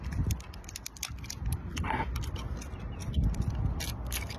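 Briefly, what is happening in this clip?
Cooked brown crab's shell cracking and clicking in sharp, irregular snaps as it is broken and picked apart by hand.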